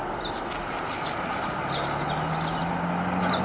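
Outdoor ambience: small birds chirp faintly and repeatedly in short high notes over a steady low hum and background hiss.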